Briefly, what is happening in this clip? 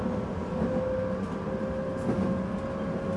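Electric train running, its traction motors whining in one tone that climbs slowly and steadily in pitch as it gathers speed, over a constant running rumble.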